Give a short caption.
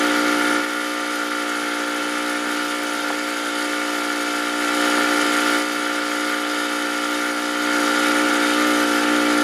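Boat motor running steadily with an even, unbroken drone.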